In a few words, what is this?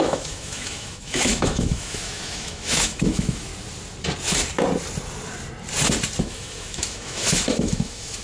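scraper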